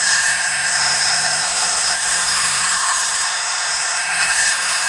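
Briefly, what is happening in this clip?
JoolTool sharpening system running.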